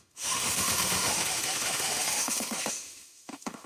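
A power wrench running steadily for about two and a half seconds, spinning the rear camber arm's mounting bolt out through a long extension, followed by a few sharp metallic clicks near the end as the bolt comes loose.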